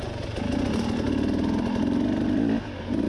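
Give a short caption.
Husqvarna enduro dirt bike engine, fitted with an FMF exhaust, pulling along a trail. The throttle is opened and closed in repeated short bursts, so the engine note keeps rising and dropping.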